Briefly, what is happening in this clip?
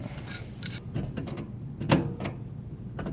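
Brass nut of a braided water supply line being threaded and tightened onto a dishwasher's water inlet valve: irregular faint metallic clicks and scrapes.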